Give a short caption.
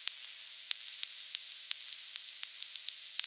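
Pulse-type electric fish discharges picked up by antennas and turned into sound: a hissing static packed with rapid sharp clicks, with faint steady hums underneath.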